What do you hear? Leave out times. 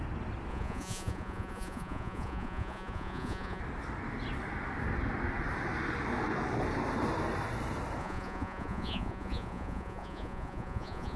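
City street ambience: a steady low hum of traffic.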